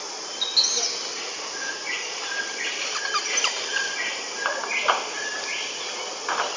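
Wild birds calling in short whistled notes and a few sharp chirps over a steady high insect hiss.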